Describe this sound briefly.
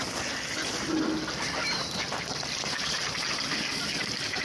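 A flock of mallard ducks quacking and calling, many short calls overlapping.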